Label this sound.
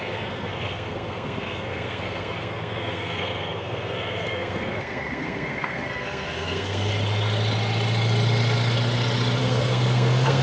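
vehicle engine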